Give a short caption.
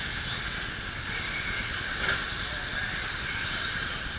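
Electric 2WD short course RC trucks racing on a dirt track: high-pitched motor and gear whine rising and falling as the trucks pass, over a steady hiss.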